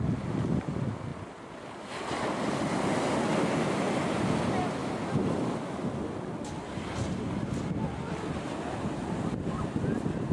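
Surf breaking and washing up a pebble beach, with wind buffeting the microphone; one wave breaks loudest about two seconds in and lasts a few seconds.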